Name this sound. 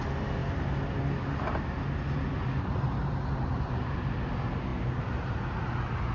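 road traffic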